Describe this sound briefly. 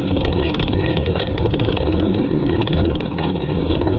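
Mountain bike rolling over a rough dirt track: a steady tyre rumble with many small rattles and clicks from the bike.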